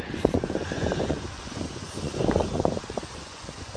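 Wind noise on an outdoor microphone: a steady low rumble with many irregular soft knocks and rustles as a person walks along.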